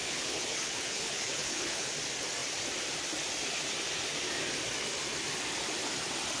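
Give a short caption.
Mountain creek running steadily over rocks, a constant rush of water.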